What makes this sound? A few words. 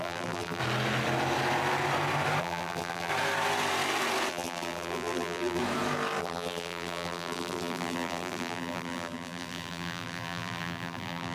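race car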